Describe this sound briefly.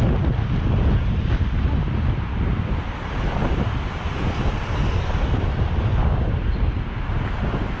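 Wind buffeting the microphone of a camera on a moving bicycle: a steady, gusting low rumble, with city traffic going by underneath.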